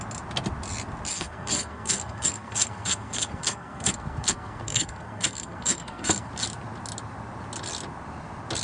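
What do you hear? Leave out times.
Hand screwdriver with a Torx T20 bit driving screws back into a car's under-dash trim pad. Scattered clicks and a short rattle of handling come first.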